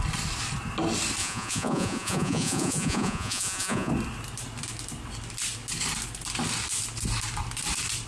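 A wooden spatula stirs whole dried red chillies and cumin seeds while they dry-roast in a frying pan. The dry pods and seeds rattle and scrape against the pan in irregular clicks, thicker in the second half.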